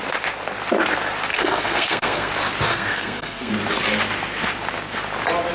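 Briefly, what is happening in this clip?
Indistinct background voices, with scattered sharp clicks and knocks.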